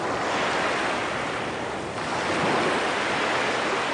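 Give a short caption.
Ocean surf: waves rolling in and washing out.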